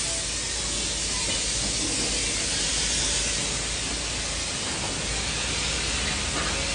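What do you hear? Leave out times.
Steady loud hiss of air, easing slowly.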